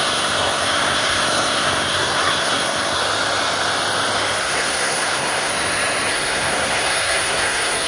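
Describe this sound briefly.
Handheld hair dryer blowing steadily.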